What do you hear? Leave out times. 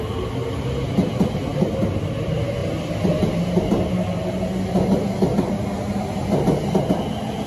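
A train passing along the track, with a steady running hum under rapid clacking of its wheels over the rail joints.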